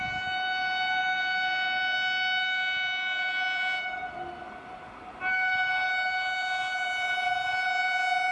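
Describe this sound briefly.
WAP-7 electric locomotive's horn sounding as the train approaches: a long high blast, a brief break, another long high blast.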